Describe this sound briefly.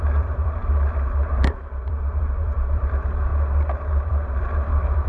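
Steady low wind rumble on a bike-mounted action camera's microphone while riding a road bike at speed, with a few sharp knocks from the bike over the road.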